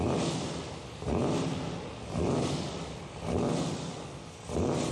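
Loud engine-like background noise that surges about once a second and fades away between surges, loud enough to drown out a voice.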